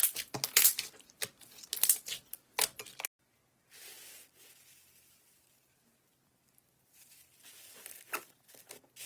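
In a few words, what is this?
slime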